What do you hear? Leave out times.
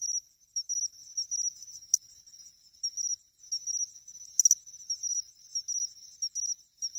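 Pine cricket (Xenogryllus marmoratus) singing its 'chin-chiro-rin' call: short, high chirps repeated in a steady run. A few sharp clicks come through now and then.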